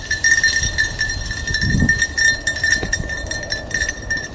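Footsteps and dry brush crackling and rustling as someone pushes through briars and dead weeds, with a heavier step about two seconds in. A faint steady high tone runs underneath.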